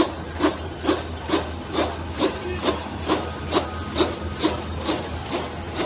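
CW-800SBD courier-bag making machine running: a regular mechanical clack a little more than twice a second, over a steady low hum.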